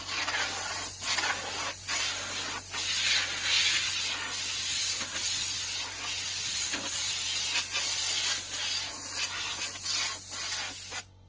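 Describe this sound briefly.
Compressed air hissing from a hand-held air hose blowing out a PC case.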